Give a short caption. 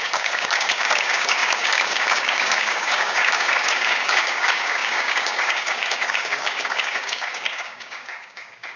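An auditorium audience applauding.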